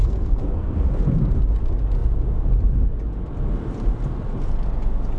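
Car cabin noise while driving: a steady low rumble of the engine and tyres on the road, heard from inside the car.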